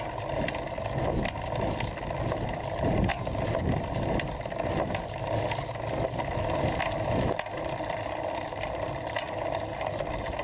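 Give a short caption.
Road bicycle on tarmac, heard from a camera on its handlebars: steady road and rolling noise with frequent small rattles and clicks from the bike.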